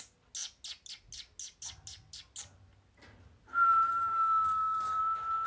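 A quick run of short, high squeaky clicks, about four a second, then a single steady whistled note held for about two seconds: a person whistling to a pet bird.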